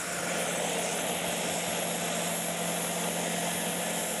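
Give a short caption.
Radio-controlled scale model helicopters flying, one a scale Agusta Koala: steady engine and rotor noise with a constant high whine, the pitch sweeping up and down as a model manoeuvres and passes.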